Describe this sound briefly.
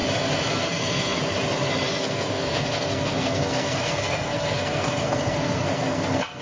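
Charnwood W730 14-inch bandsaw running, its blade resawing a wooden board fed through on edge.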